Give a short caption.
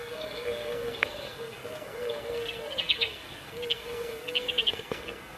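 Pigeons cooing in a long, steady series of low, repeated coos.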